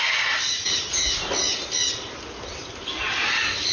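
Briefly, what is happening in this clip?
Parrots giving repeated harsh squawks in clusters.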